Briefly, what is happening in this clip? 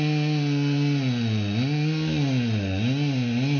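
Two-stroke gas chainsaw idling.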